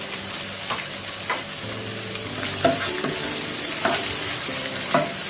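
Green peas, diced red bell pepper and garlic sizzling in oil in a nonstick frying pan while a wooden spatula stirs them, with a scraping stroke against the pan about once a second.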